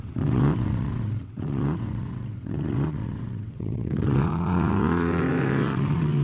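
Indian FTR750 flat-track race bike's V-twin engine revved in sharp throttle blips, about five in a row roughly a second apart, then held at high, rising revs as the bike accelerates, with a drop in pitch near the end as it shifts up.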